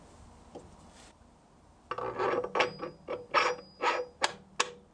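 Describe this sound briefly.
Socket ratchet wrench clicking in short bursts of rapid clicks.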